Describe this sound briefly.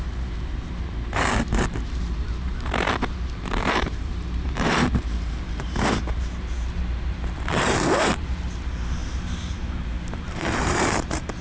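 Fingertip scraping through frost on a dark fabric cover, a long series of short swipes as letters are traced, over a steady low rumble.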